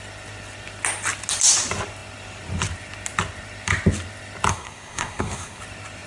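Black butter slime being poked and squeezed by fingers, giving an irregular series of sharp little clicks and pops, the loudest about one and a half seconds in.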